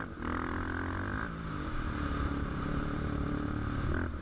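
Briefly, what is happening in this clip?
Racing ATV engine heard from on board, revving hard and falling back again and again as the rider works the throttle and gears around the dirt track.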